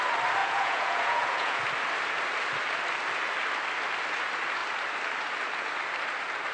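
Audience applauding in a long, even round that slowly dies away.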